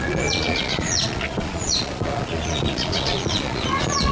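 Small birds chirping in quick, repeated falling notes, with faint, even footsteps on a dirt path about every half second or so.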